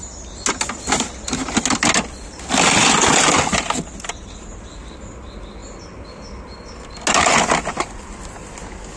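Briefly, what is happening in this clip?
Rummaging through trash: rustling and crinkling of plastic bags and light clatter of plastic items being handled, in short bursts.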